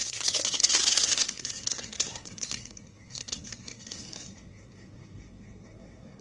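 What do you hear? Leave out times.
Plastic shrink-wrap on a smartphone box being split and peeled off by hand, crinkling and crackling. A few sharp crackles come early.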